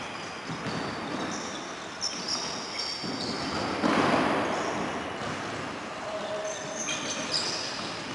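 Futsal being played on a wooden sports-hall floor: sneakers squeaking in short high chirps, ball kicks and bounces knocking, and players' voices, all echoing in a large hall. Play is loudest about halfway through.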